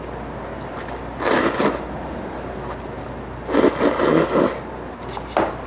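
Instant ramen noodles slurped up from a paper cup: a slurp about one and a half seconds in, then a longer, choppier slurp about four seconds in. A short sharp click follows near the end.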